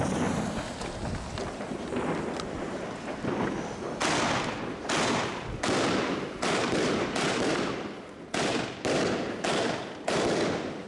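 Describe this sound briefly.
Magnum WCKD SIX 20-shot firework cakes with 25 mm tubes firing.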